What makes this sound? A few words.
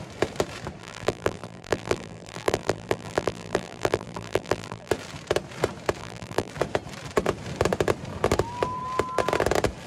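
fireworks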